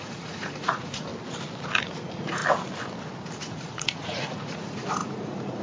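Dry leaf litter crackling and rustling in short scattered sounds as macaques scuffle and move over it.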